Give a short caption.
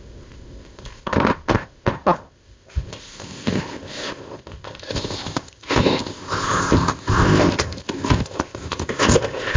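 Cardboard box and packaging being handled: rustling, crinkling and scraping as small paper product boxes are lifted out and set down.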